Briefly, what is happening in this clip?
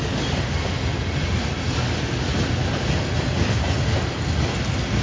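Freight train of covered hopper cars rolling past: a steady rumble of steel wheels on the rails, with the repeated clickety-clack of wheel sets crossing rail joints.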